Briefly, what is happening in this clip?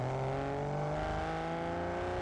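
Porsche Boxster engine with a tuned exhaust pulling hard under acceleration, its pitch climbing steadily in each gear.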